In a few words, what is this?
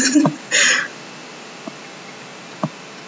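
laughter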